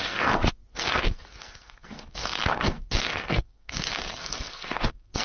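Foamy slime in a plastic tub being stirred with a metal spoon and pressed by hand. It makes about nine crackly, squishing strokes, with short pauses between them.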